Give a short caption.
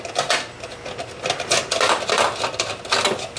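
Scattered sharp clicks and taps of a small precision screwdriver and hands working on a metal-cased cable box, taking out its screws.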